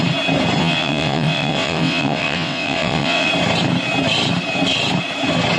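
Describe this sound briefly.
Electric hand mixer running steadily, its beaters whipping cake batter in a bowl. The batter is being beaten until it turns thick and pale.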